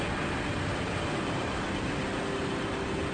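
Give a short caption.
Steady rushing wind noise of a skydiver in high-speed freefall from the stratosphere, the air rushing past the pressure suit and chest camera, with a few faint steady tones underneath.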